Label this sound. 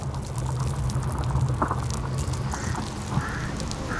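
bird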